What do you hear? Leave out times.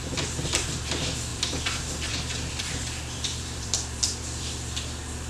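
Cat getting down from an armchair and walking on a hardwood floor.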